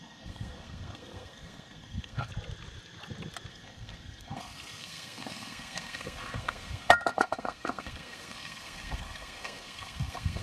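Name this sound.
frying food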